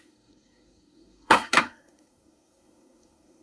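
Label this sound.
food preparation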